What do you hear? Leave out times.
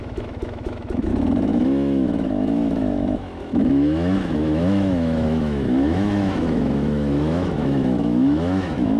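Off-road dirt bike engine revving up and down in short bursts while picking over rocks.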